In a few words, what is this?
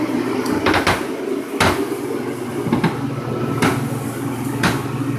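hum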